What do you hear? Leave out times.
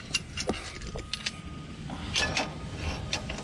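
Steel wrenches and bolts clinking and knocking against the differential's pinion flange while working on the driveshaft mounting.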